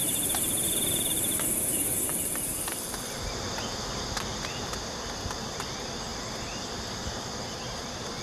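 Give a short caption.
A chorus of crickets and other insects trilling steadily.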